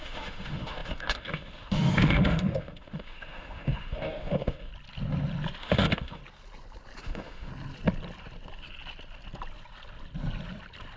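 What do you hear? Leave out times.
Seawater splashing and gurgling around a camera held at the surface, with irregular louder splashes and sloshes as the camera dips through the waves.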